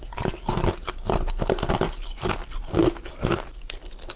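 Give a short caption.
Close-up crunching and chewing of crushed ice.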